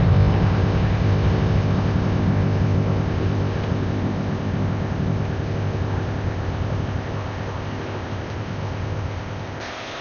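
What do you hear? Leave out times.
Low engine drone of a passing river tour boat under a steady rush of wind and outdoor noise.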